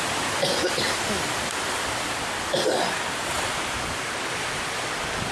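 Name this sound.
ocean surf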